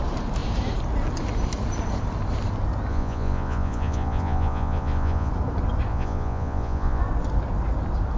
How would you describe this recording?
Stood on riverside in front of Dunston Staithes. Children passing on bikes behind. Adults with push chairs. Birds over river. Train and cars in distance. Air Ambulance, helicopter flys overhead. Sound of water going into river. You can also hear our dog and my partner lighting a cigarette. Recorded on Sony PCM-M10.